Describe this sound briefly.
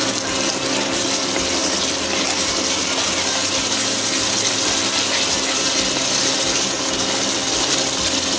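A steady machine hum with an even hiss over it, holding one pitch and one level throughout, while thick gravy is stirred in a pan with a wooden spatula.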